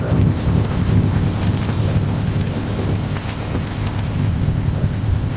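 Steady rain with a deep, continuous rumble underneath and scattered light crackles, unchanging throughout.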